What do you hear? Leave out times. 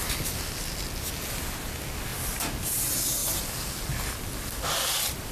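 Paper leaflet being handled.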